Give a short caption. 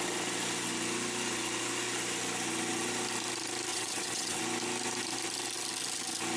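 Pen-turning lathe running while a skew chisel cuts a square zebra-pattern acrylic resin blank. A steady motor hum sits under a hissing cut that comes and goes in several passes, with the tool chipping against the blank's still-square corners.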